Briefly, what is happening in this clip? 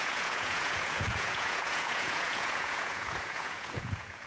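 Audience applause after a magic trick's reveal.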